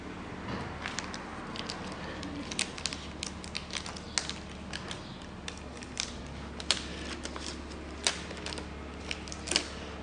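Gloved fingers rubbing and pressing plastic badge letters through their clear transfer film onto a car bonnet: irregular sharp crackles and clicks of the film and letters. Near the end there is a louder crackle as the transfer film is peeled off. A steady low hum runs underneath.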